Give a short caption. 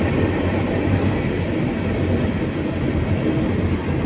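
Freight cars rolling past close by: a steady rumble of wheels on rail.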